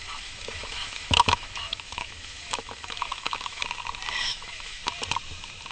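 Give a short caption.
Fire hose water jet spraying against a burning wooden wall, a steady splashing and spattering hiss, with many sharp clicks and knocks throughout.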